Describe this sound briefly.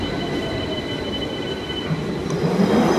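London Underground tube train at a station platform: high, steady squealing tones over rumbling noise.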